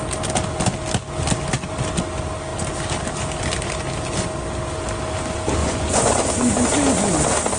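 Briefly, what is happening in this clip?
A plastic bag of water-softener salt pellets crackling as it is handled and opened.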